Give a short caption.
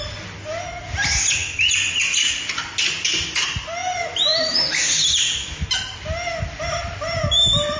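Young macaque monkeys calling: many short, arched coos and higher-pitched squeals, one after another, with sharp clicks in between.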